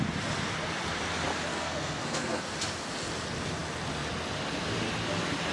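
Wind rushing on the microphone with a low, steady engine hum underneath.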